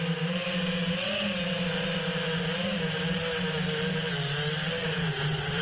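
Motors and propellers of a 5-inch freestyle FPV quadcopter (T-Motor LF40 2450Kv motors, T-Motor 5143 props) buzzing in flight, picked up by the onboard action camera; the pitch wavers gently with throttle and dips briefly near the end.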